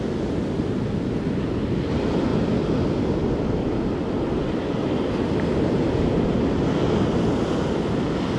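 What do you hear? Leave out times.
Ocean surf breaking and washing up the beach, with wind buffeting the microphone: a steady rushing that swells and eases.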